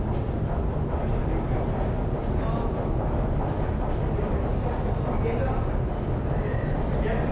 Praha, Mustek, subway
Mustek subway station, escalator ride from lowest to street level
21 June, 22:20